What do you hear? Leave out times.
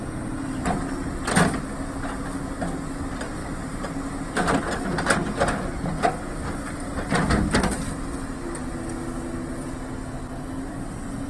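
Hydraulic excavator's diesel engine running steadily as its grapple swings and loads logs onto a trailer, with clusters of heavy wooden knocks and clunks as logs are dropped and bumped into place.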